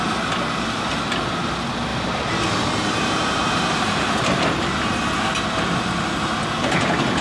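Komatsu PC220 excavator's diesel engine running steadily while it digs and lifts a bucket of dirt. A few sharp knocks and clanks come about four seconds in and again near the end.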